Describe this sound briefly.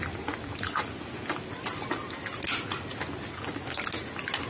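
Crisp papad (fried lentil wafer) bitten and chewed close to the microphone.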